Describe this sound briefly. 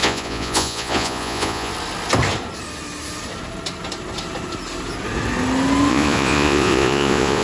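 Automated side-loader garbage truck running at the curb while its hydraulic arm grabs and lifts a trash cart, with scattered metallic clanks and knocks from the arm and cart.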